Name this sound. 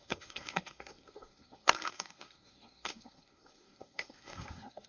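hoe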